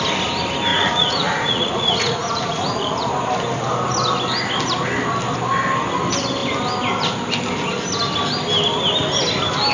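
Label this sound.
birds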